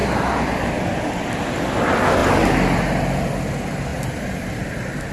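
Street traffic noise: a car passes, swelling and fading, loudest about two seconds in, over a steady low engine hum.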